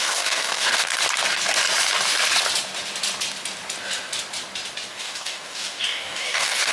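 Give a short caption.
Plastic bag of shredded cheese crinkling as handfuls are pulled out, in two bouts.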